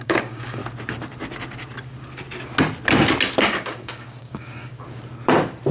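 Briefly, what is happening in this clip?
Knocks and thumps of an aluminum camper window frame being worked loose by hand from the trailer's skin, still stuck by old sealant around its edges.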